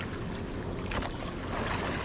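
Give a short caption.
Small fishing boat at sea: wind buffeting the microphone and water slapping and splashing against the hull in repeated surges, over the steady low hum of the boat's engine.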